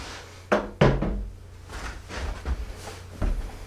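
Handling noise from a camera on a tripod being adjusted: two sharp knocks close together about a second in, then softer bumps and low rumbling.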